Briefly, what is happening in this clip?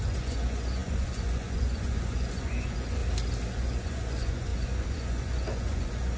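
Steady low hum with crickets chirping faintly, and a few light clicks.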